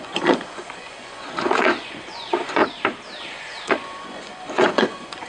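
Plastic toy shopping cart pushed over wooden deck boards, its hard plastic wheels and frame clattering in a series of uneven knocks, loudest about one and a half seconds in.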